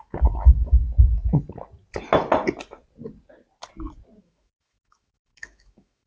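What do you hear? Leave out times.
Close-miked chewing of soft, sugar-dusted filled doughnuts.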